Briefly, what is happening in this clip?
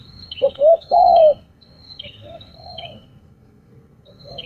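Spotted doves cooing.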